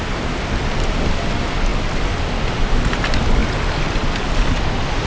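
Steady wind buffeting the microphone over a low wash of harbour water, a fluttering rumble with no distinct events.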